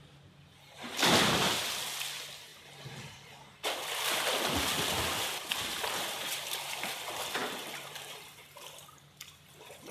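Water splashing in a swimming flume: one loud splash about half a second in, then the continuous splashing of a swimmer's freestyle strokes from about three and a half seconds in, easing off near the end as he stops at the bar.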